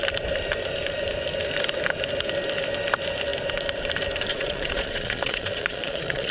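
Underwater noise picked up by a submerged camera: a steady hum with a dense crackle of small sharp clicks.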